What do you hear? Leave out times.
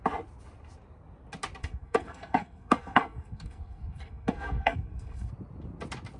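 Shave hook scraping a thin lead welding rod against a wooden bench, cleaning the oxidisation off before welding: a string of irregular sharp scrapes and taps, some in quick runs of two or three.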